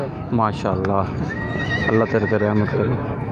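A horse whinnying, with men's voices around it.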